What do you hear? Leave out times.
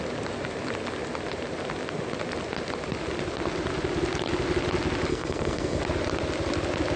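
Rain falling.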